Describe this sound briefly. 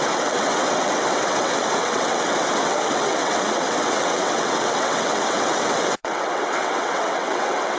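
Loud, steady rush of whitewater rapids, the stream pouring and foaming over rocks.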